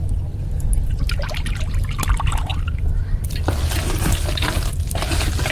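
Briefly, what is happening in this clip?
Hands squishing and kneading a wet batter of grated bottle gourd and gram flour in an aluminium bowl.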